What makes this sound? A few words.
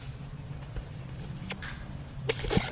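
golf club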